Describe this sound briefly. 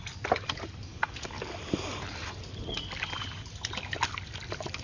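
Live fish being handled and dropped into a metal basin: irregular wet slaps, flaps and knocks against the metal, over a steady low rumble.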